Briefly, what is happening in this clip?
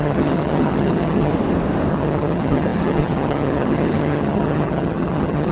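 Whitewater rapids rushing steadily around a kayak, with wind buffeting the microphone.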